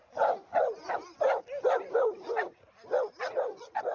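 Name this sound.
dog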